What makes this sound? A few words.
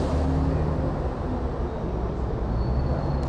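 street traffic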